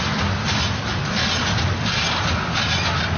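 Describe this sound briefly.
Freight train of steel-coil flatcars rolling past: a steady low rumble of wheels on rail.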